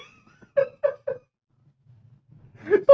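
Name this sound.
laughter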